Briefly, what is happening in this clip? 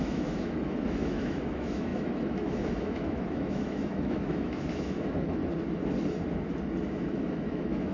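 KiHa 54 diesel railcar running along the track, heard from inside its rear driving cab: a steady running drone of the train on the rails.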